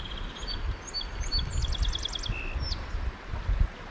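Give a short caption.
Songbirds singing and calling over a steady outdoor hiss.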